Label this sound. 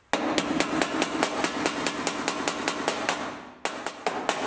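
hammer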